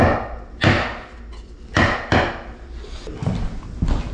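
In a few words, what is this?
wood knocking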